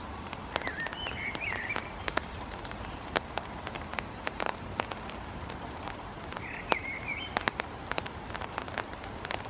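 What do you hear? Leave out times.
Great tit pecking at a hawk-moth larva on gravelly ground.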